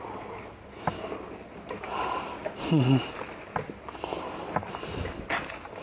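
A person's sniffing and breathing close to the microphone, with scattered small clicks and knocks. About halfway through comes a short low sound that drops in pitch, the loudest moment.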